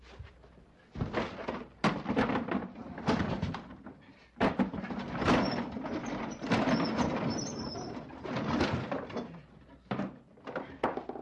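Repeated heavy wooden thuds and knocks as a wooden chest is hauled and set down on wooden floorboards, in irregular clusters.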